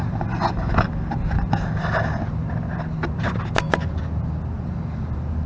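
Handling noise from a handheld camera being moved: faint rustling and scraping over a steady low rumble, with two sharp clicks close together about three and a half seconds in.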